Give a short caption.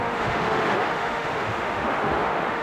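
Small waves breaking and washing up a sandy beach.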